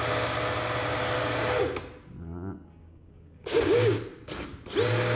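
DeWalt 20V XR brushless compact drill running free at full speed with no bit load, a steady high whine that stops about two seconds in. Then come two quick trigger blips and a short half-second run near the end.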